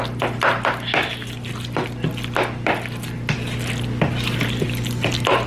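Plastic slotted spoon knocking and scraping against a bowl while mashing and stirring a salmon croquette mixture: sharp taps, several in quick succession in the first second, then spaced out, over a steady low hum.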